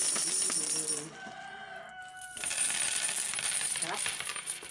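Crisp unripe green mango being chewed close to the microphone: loud, crackly crunching in two bouts, the second starting about two and a half seconds in after a brief quieter gap.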